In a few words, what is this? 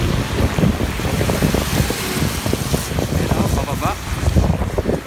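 wind noise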